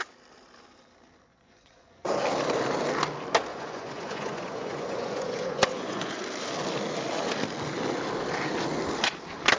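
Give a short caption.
Skateboard on concrete and asphalt: urethane wheels rolling, broken again and again by the sharp cracks of the tail popping and the board landing.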